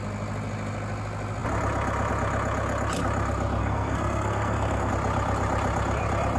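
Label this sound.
tractor engine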